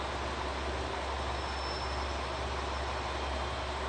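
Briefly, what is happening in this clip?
KiHa 185 diesel railcar standing with its diesel engines idling: a steady low drone.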